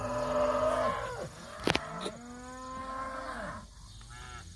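A crowded mob of beef cattle bawling: three long moos one after another, the last one fainter. The cattle are packed tight in a narrow lane and not real crazy about it. A sharp click sounds about two seconds in.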